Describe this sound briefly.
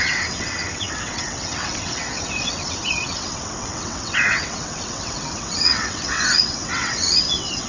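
Outdoor bird chorus.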